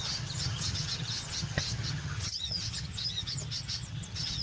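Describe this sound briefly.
Many birds chirping all through, a busy high-pitched chorus of short calls.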